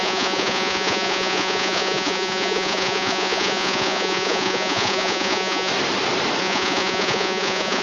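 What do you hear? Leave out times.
Automatic French fries production line running: an even, steady machinery noise with one constant hum through it.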